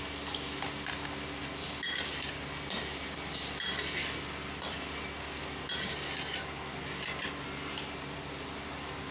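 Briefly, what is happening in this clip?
Chili spice paste sizzling in a wok while a metal spatula scrapes and clinks against the pan.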